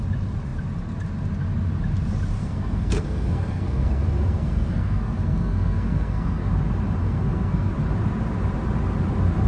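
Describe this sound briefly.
Car driving on city streets: a steady low rumble of engine and road noise, with a faint steady high tone and a few brief sharp ticks.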